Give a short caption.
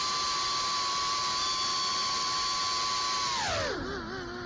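FPV quadcopter's brushless motors whining at a steady high pitch.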